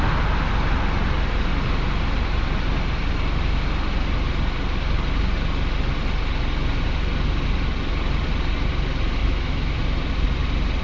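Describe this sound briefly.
Steady road noise from highway traffic passing close by, over a low steady rumble.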